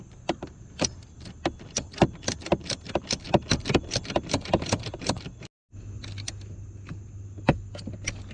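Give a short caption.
Ratchet wrench clicking in quick strokes as a tamper-proof break-off bolt on the steering column is tightened.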